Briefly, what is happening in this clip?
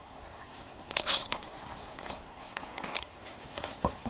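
A kitten's paws scuffing and thudding on carpet and a futon as it pounces and bats at a sock: irregular scattered taps and rustles.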